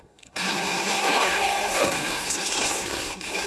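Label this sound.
power tool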